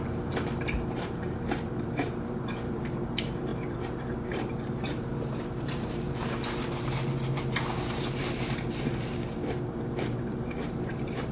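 Close-up chewing of a vegetable wrap with fresh crunchy vegetables: scattered small crunches and wet mouth clicks. A faint steady hum lies underneath.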